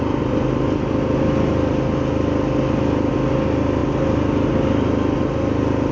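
MTD Lawn Chief garden tractor's 20-horsepower V-twin engine running steadily under load as the tractor drives along in seventh gear of high range.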